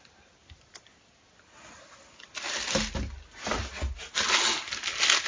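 Plastic bags crinkling and rustling as hands rummage through bagged items in a cardboard box, with a few light handling bumps. It is quiet at first, and the rustling starts about halfway through.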